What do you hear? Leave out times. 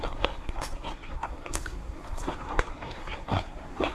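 Close-miked eating of marinated prawns.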